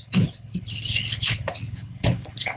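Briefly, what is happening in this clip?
Knife cutting into a whole mahi-mahi on a plastic cutting board: about eight sharp crunching clicks as the blade works through skin and bone.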